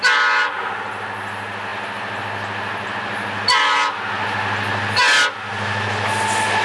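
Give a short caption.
Diesel freight locomotives approaching with a steady engine drone that grows louder, led by an SD40-2 sounding its air horn in three blasts. The first two blasts are longer and the last is the shortest.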